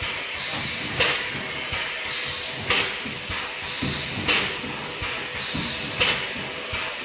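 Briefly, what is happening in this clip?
CNC double-head wire mesh spot welding machine cycling.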